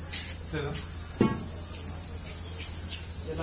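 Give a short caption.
A steady, high-pitched insect drone running unbroken.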